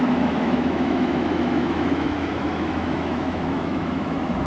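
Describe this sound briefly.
Maxxi Bimo 102L crawler rice combine harvester's engine running steadily.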